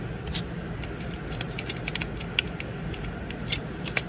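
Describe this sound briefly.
A 35 mm film cassette and its leader being fitted into a compact film camera's film chamber: a run of small, irregular clicks and ticks of film and plastic being handled.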